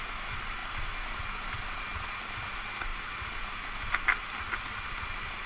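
Computer keyboard keys and mouse buttons clicking in quick, irregular succession as shortcuts are pressed, over a faint steady low hum.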